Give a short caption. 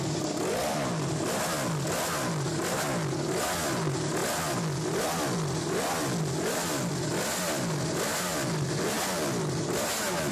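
Ducati Desmosedici MotoGP racing bike's V4 engine, warmed up on the stand and revved in a steady run of quick throttle blips.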